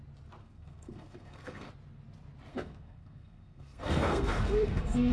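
Horror-film soundtrack: a quiet stretch with a few faint knocks, then about four seconds in a sudden loud burst of noise, a jump scare, with short voice-like cries inside it.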